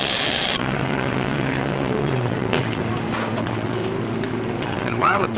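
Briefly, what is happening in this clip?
Steady demolition machinery noise: an engine running with a constant low hum under dense mechanical noise.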